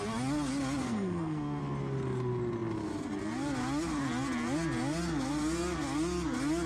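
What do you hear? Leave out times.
Yamaha sport quad engine running hard in the sand, its revs rising and falling constantly with the throttle.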